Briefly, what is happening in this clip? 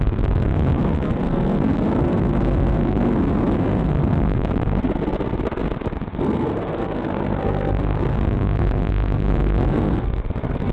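Racing quadcopter's motors and propellers in flight, heard through the drone's own onboard video-transmitter microphone as a loud, muffled rush of noise that dips briefly now and then with the throttle.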